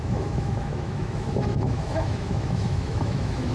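Steady low background rumble and hiss of an open-air gathering, with faint indistinct sounds from the seated audience.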